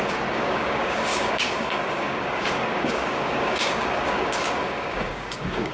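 Sheets of paper prints being handled and shuffled on a desk, with a few sharp clicks and taps over a steady background hiss; the hiss drops away near the end.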